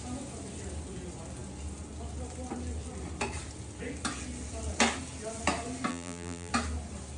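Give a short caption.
Eggs sizzling on a flat steel griddle, with a metal spatula scraping and tapping on the plate as they are turned and chopped.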